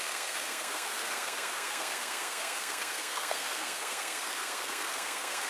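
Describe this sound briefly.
Shallow, fast-flowing rocky stream rushing steadily over stones.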